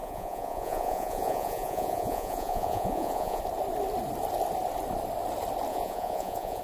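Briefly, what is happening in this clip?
Pool water churned by jets spouting from the wall of a lazy river: a steady rushing, splashing noise.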